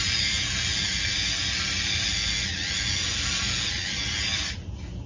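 A steady hiss that cuts off suddenly near the end.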